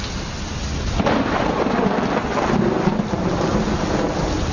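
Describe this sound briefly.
Steady heavy rain.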